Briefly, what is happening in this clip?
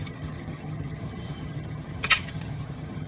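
Scattered sharp clicks and taps from fingers handling and pressing the plastic case of a Tenda N150 wireless router, about ten in all and irregularly spaced, over a steady low hum.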